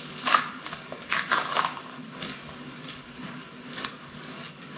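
Crinkling and rustling of an adhesive surgical dressing and its gauze being slowly peeled off the skin and crumpled in the hand: a run of short, scattered crackles, the loudest a little under half a second in.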